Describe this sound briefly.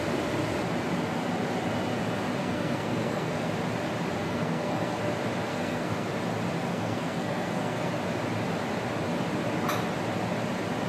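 Steady hum and hiss of an SPS Technoscreen automatic screen printing press and its sheet feeder running.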